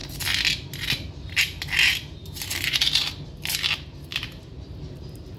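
A utensil scraping ground tamarind chutney off a stone grinding slab and into a ceramic bowl, in a series of short, irregular scrapes and knocks.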